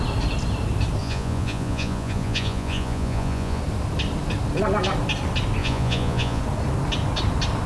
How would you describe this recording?
Little Egrets and Herons nest on the Island. The Egrets make the strange, deep, wobbling gurgling sounds. The rhythmic call is Heron chicks in the nest. Recorded with a Roland R-07.